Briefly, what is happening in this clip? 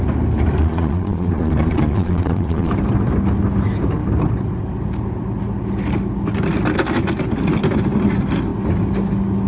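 Heil PowerTrak rear-loader garbage truck on an Autocar WX chassis running with a steady hum, while trash carts are tipped into its hopper and the load is crushed, with rumbling and banging of carts and a couple of sharp knocks.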